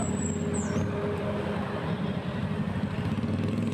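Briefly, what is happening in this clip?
Motorcycle engine idling steadily close by. It cuts in abruptly after a moment of silence.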